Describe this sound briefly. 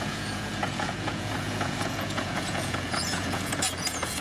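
Heavy diesel engines running steadily: a dump truck tipping a load of soil, joined later by a Mitsubishi BD2J crawler bulldozer working beside it.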